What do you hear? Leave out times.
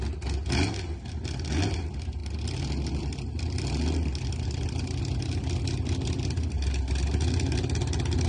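Loud car engine running and being revved unevenly, with many short sharp cracks through the first two-thirds.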